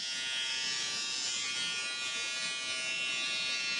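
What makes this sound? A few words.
electric shaver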